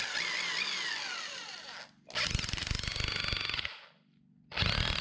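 ProStormer corded electric impact wrench run in three bursts on the trigger: about two seconds, then about a second and a half, then a short one starting near the end. A whine falls in pitch through the first burst.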